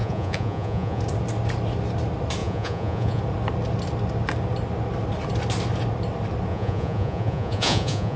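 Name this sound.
spatula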